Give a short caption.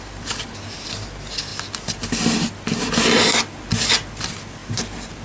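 A sheet of origami paper being folded and creased by hand: intermittent rustling and rubbing of the paper, with a few short, sharp crease strokes.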